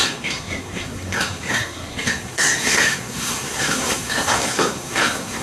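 Large brown paper bag crackling and rustling in faint, irregular sharp crackles as a dog and a cat shift about inside it.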